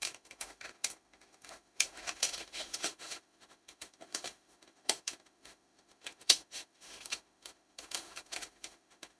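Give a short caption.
Hard plastic toy casing parts being handled and fitted together on a wooden table: irregular clicks, taps and brief rubbing, with short pauses between.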